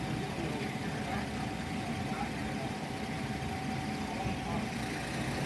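A vehicle engine idling steadily, a low even hum with a faint thin steady tone above it, and faint indistinct voices in the background.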